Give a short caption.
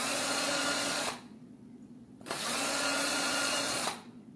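Small electric drill with a 1/16-inch bit boring holes through the bottom of a plastic storage tube: eight short runs, each beginning with a rising whine as the motor spins up.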